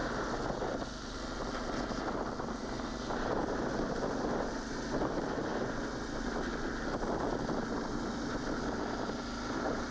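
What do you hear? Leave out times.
Motorcycle engine running steadily while riding, with wind buffeting the microphone.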